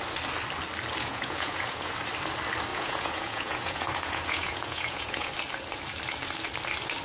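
Chicken pieces shallow-frying in hot oil, turned and now cooking on the second side: a steady sizzle full of small crackles and pops.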